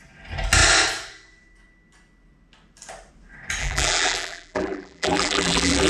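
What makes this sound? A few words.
cordless drill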